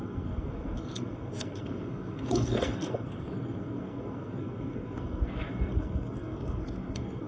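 Small handling sounds of a hobby knife and tweezers working at masking tape on a plastic model hull: faint scrapes and light clicks, with one sharp click about two seconds in, over a steady low room hum.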